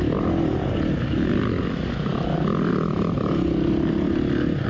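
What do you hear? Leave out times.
Off-road dirt bike engine ridden hard on a trail, running without a break, its note rising and falling with the throttle.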